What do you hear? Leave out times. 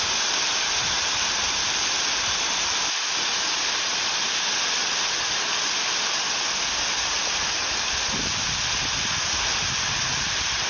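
Steady rush of water falling in a garden fountain cascade, an even hiss with a low rumble that comes and goes.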